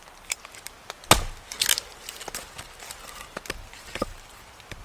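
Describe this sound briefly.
A hatchet chopping and splitting small sticks of wood on a log chopping block.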